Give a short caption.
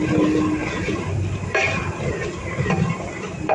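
A ladle stirring thick mashed moong dal in a pressure cooker, with a few light knocks and scrapes against the pot's sides.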